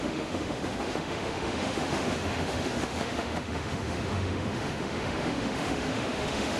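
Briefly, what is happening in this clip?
Empty double-stack intermodal well cars of a BNSF freight train rolling past, loud and steady. Their steel wheels clack rhythmically over the rail joints.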